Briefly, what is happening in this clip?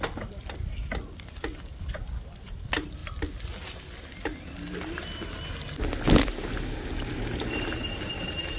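E-bike ride along a trail: steady low rumble of tyres and wind on the microphone, scattered clicks and knocks, and a low whine that rises and falls now and then.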